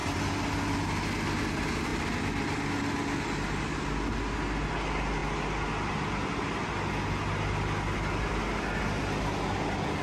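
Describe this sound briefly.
Motor vehicle running.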